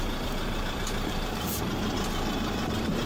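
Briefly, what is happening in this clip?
Car engine and road noise at low speed, heard from inside the cabin as a steady low rumble.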